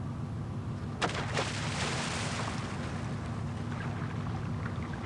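A packed life raft container, thrown overboard, hits the water about a second in with a sharp smack and a splash that dies away over a couple of seconds, over a steady low hum.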